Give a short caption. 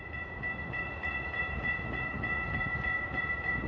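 Approaching passenger train sounding its multi-note diesel locomotive horn.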